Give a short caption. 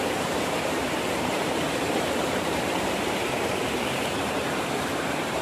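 Steady rush of a shallow rocky stream spilling over small cascades.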